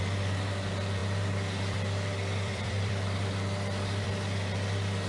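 Tractor engine running steadily at working speed while a side-mounted mower cuts grass, heard from the driver's seat; the drone eases a little near the end.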